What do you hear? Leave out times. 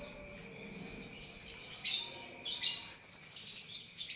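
Caged canaries singing, a dense string of quick high chirps and trills.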